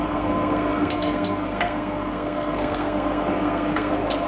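Sambar poured from a steel ladle over vadas in a glass bowl, with a few light clinks of the ladle against the dishes, over a steady hum.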